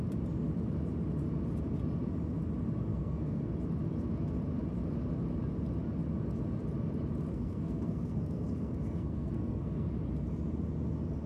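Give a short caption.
Cabin noise of a Boeing 737 MAX 8 on the runway: its CFM LEAP-1B engines and the rolling of the wheels make a loud, steady low rumble heard from inside the cabin.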